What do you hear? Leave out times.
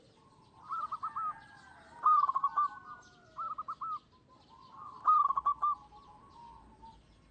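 Zebra dove (perkutut) singing.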